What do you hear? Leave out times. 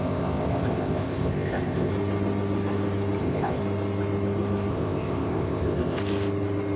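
Electric stairlift drive motor running with a steady hum as it carries the chair up the stair rail.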